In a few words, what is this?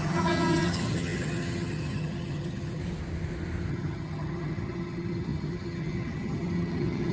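vehicle convoy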